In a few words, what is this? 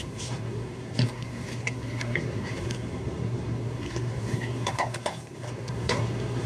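glass scoring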